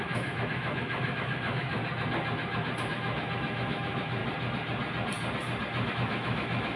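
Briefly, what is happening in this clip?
Diesel locomotive engine idling steadily, a constant low hum and rumble.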